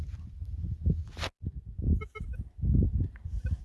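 Uneven rustling and handling noise as fingers work soil off a freshly dug coin, with a sharp click about one and a half seconds in and a brief faint pulsed tone just after the middle.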